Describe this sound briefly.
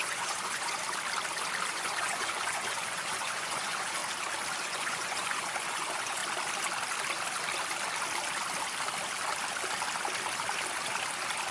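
Running water with a steady, even rush that holds level without surges.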